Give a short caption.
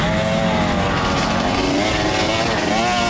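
Dirt bike engine revving up and down repeatedly as it is ridden hard, the pitch rising and falling with each burst of throttle and gear change.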